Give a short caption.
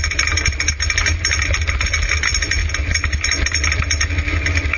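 Four-wheeled dryland dog cart rolling fast over a dirt trail: a steady low rumble from the rig and the wind rushing past it at about 27 km/h, unbroken throughout.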